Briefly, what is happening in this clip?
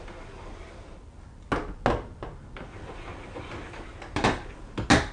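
Bali cordless roller shade being pulled down and raised again, giving a few sharp clacks from its bottom rail and roller.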